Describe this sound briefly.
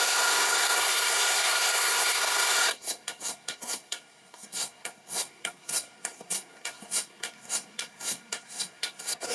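Bandsaw running and cutting a curve through a wooden board, a steady saw noise with a faint hum of fixed tones.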